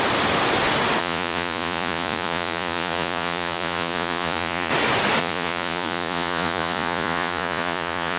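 Steady rush and splash of a rocky waterfall cascading down stepped stone ledges at its low winter flow.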